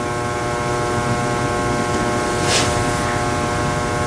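Steady electrical mains hum, with a faint brief hiss about two and a half seconds in.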